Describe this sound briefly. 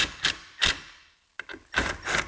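Red cordless power tool driving the three 10 mm bolts that hold the oil baffle to an aluminium oil pan, running in several short bursts with brief pauses between them.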